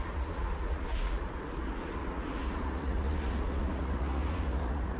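Steady low rumble of city traffic, swelling slightly in the middle.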